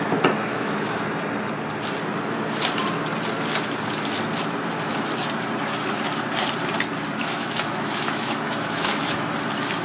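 Steady low machine hum under scattered light clicks and knocks, with a few sharper knocks in the first half second.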